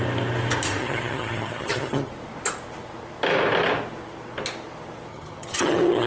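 Webb WL435 gap lathe stepping to another spindle speed. The spindle's low hum fades after a click a little over one and a half seconds in. The headstock gear-change levers are shifted with a loud clunking rattle about halfway through. The spindle starts again with a loud burst near the end, and its steady hum returns.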